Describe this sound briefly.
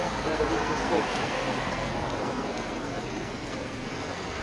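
Indistinct voices of people talking, over steady outdoor background noise.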